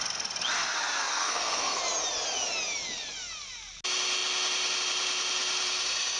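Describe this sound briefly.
Power drill with a spade bit boring into a wood board.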